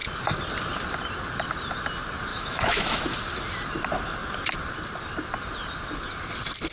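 A spinning reel (Tsurinoya FS 2000) starts whirring loudly about six and a half seconds in as it is cranked to retrieve the lure. Before that come a few light clicks and a knock about two and a half seconds in.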